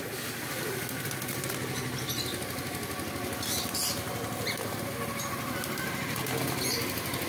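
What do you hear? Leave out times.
A crowd of caged domestic pigeons cooing continuously in a low, overlapping murmur, with repeated bursts of wing flapping as birds flutter about inside the cage.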